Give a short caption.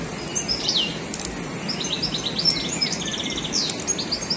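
Songbirds singing in short twittering phrases, repeated with pauses, over the steady rush of a fast mountain stream.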